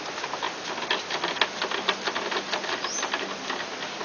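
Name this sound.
rooster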